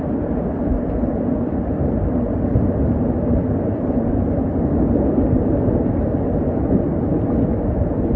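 Steady roar of heavy rain and rushing floodwater pouring down a flooded street. It cuts off abruptly near the end and gives way to a quieter rushing noise.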